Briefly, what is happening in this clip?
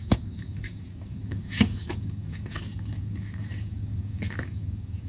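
Pokémon trading cards being flipped through by hand.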